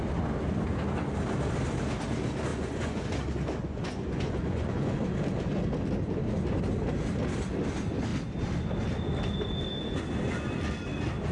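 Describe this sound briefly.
Freight cars of a CSX freight train (covered hoppers and boxcars) rolling steadily past at close range, wheels clicking over rail joints in a continuous clickety-clack.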